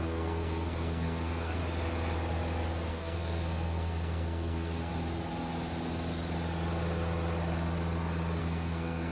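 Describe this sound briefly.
Piston engine and propeller of a single-engine light aircraft droning steadily, heard inside the cabin.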